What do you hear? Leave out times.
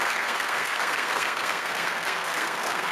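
Studio audience applauding, starting suddenly and going on steadily.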